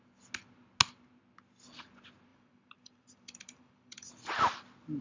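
Scattered keystrokes on a computer keyboard while a short word is typed: a few single taps, one sharper click about a second in, then a quick run of several taps. A brief louder rushing sound follows about four and a half seconds in.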